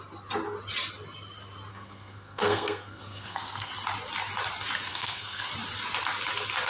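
Dried sabudana (sago) imarti wafers frying in hot oil in a kadhai. After a few small knocks, steady sizzling with fine crackling sets in about two and a half seconds in and grows slightly louder as the wafers puff up.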